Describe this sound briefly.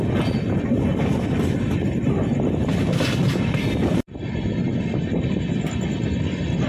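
Passenger train running along the track, a steady rumble of wheels on rails.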